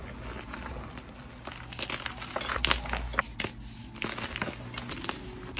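Dyed gym chalk being pressed and crushed by hand. A soft, steady crunch of compressed powder comes first, then from about two seconds in a run of sharp crackles and snaps as the chalk blocks break apart and crumble.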